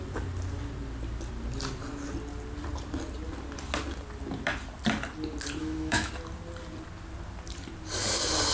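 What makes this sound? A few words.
eating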